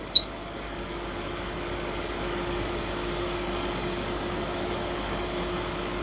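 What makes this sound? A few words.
power supply beeper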